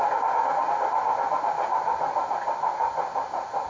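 Recorded Class 27 diesel engine sound, the Sulzer six-cylinder, played by a DCC sound decoder through a model locomotive's small speaker. It runs with a regular pulsing beat of about five a second and slowly grows quieter.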